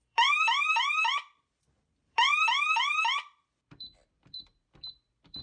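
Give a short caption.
Fire alarm sounder of a DSC PC1515 security panel, set off by a pulled Simplex 4251-20 pull station.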